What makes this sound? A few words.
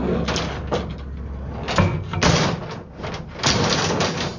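knocking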